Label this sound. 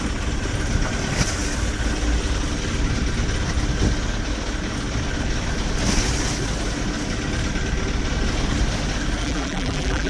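boat engine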